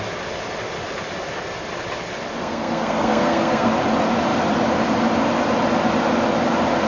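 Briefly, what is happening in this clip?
Large agricultural machinery working in a maize harvest: engines and drives running steadily with faint steady tones.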